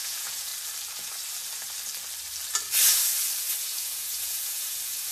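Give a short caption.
A few faint clicks in near silence.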